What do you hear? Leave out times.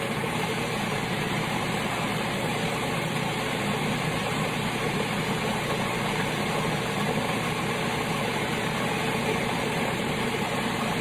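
Old Cuisinart food processor running steadily, its blade whirring through a full bowl of thick green sofrito puree.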